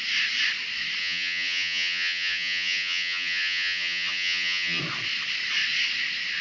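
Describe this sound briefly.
Steady, high-pitched chorus of night insects, a continuous shrill with a fine pulsing texture.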